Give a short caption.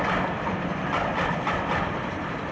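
Steam locomotive hauling a passenger train past, working uphill with a dense, loud exhaust rumble and hiss. After it, the coaches roll by, their wheels clicking in quick pairs and groups over the rail joints as the sound fades.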